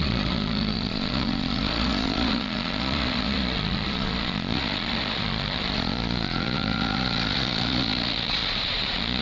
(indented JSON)
{
  "title": "南寮村, Lüdao Township - Sitting on the banks",
  "date": "2014-10-30 18:55:00",
  "description": "Sitting on the banks, Traffic Sound, Sound of the waves",
  "latitude": "22.67",
  "longitude": "121.47",
  "altitude": "7",
  "timezone": "Asia/Taipei"
}